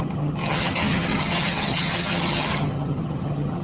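A 70-degree ultrasonic angle probe scraping over an SDH calibration block as it is moved to find the peak echo from the drilled hole, a rasping scrape from about half a second in until nearly three seconds. A steady low hum runs underneath.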